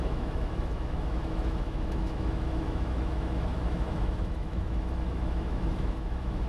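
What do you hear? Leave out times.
Semi truck cruising at highway speed, heard from inside the cab: a steady low engine drone under tyre and road noise.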